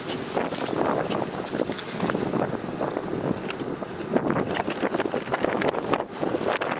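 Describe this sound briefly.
Wind buffeting the microphone of a camera riding on a moving bicycle: a steady rushing noise that rises and falls in gusts.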